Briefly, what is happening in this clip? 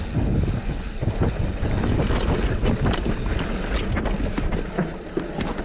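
Giant Trance mountain bike descending a dirt trail: wind buffeting the microphone and the rumble of tyres over the ground, with frequent clicks and rattles from the bike.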